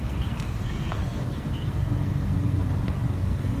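Outdoor residential ambience: a steady low rumble of distant traffic, with a faint engine hum coming in about halfway through and a few faint bird chirps.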